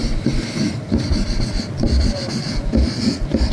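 A stylus writing by hand on a tablet surface: short scratchy strokes broken by light taps as the letters of a word are drawn.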